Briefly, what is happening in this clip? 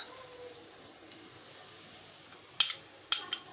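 Utensil knocking paste out of a jar into a cooking pot: several sharp clinks and knocks.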